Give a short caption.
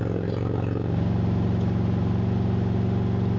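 2017 Harley-Davidson Road Glide Special's Milwaukee-Eight V-twin running under way in traffic.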